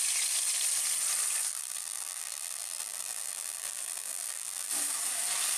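Watery spice paste of ground cumin, chilli and turmeric sizzling loudly in hot oil in an aluminium karai, the start of frying down the masala. The sizzle eases slowly, and a spatula scrapes and taps the pan a few times toward the end.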